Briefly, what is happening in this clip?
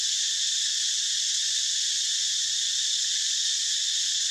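Insect chorus: a steady, high-pitched drone that keeps on without a break.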